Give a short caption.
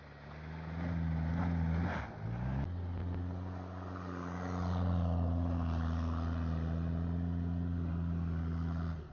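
Toyota Hilux Surf's engine held at steady high revs while the 4x4 spins donuts on snow.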